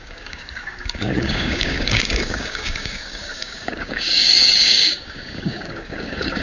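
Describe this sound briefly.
Scuba diver breathing through a regulator underwater.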